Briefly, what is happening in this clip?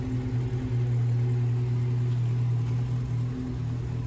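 A 1994 Kawasaki ZZ-R400 (ZX400N) four-cylinder engine idling steadily through a BEET aftermarket muffler, with only small swells in level.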